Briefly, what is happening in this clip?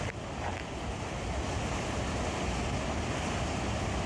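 Steady roar of the American Falls and the churning water below them, mixed with wind buffeting the microphone.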